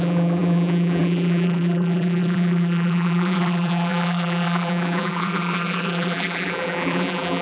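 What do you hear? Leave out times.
Vintage race car's engine running steadily as the car drives past on a track.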